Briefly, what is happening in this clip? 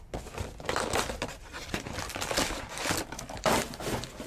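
A Panini Prizm baseball card hobby box being opened and its foil-wrapped packs pulled out: irregular crinkling, crumpling and tearing of wrapper and cardboard, in clusters of sharp rustles.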